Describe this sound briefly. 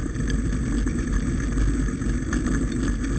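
Steady low rumble of a mountain bike ride on a snow-covered dirt track: wind buffeting the bike-mounted camera's microphone over tyre and frame noise.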